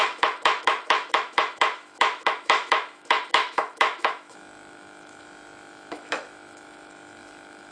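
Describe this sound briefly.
Kitchen knife chopping a cucumber on a plastic cutting board.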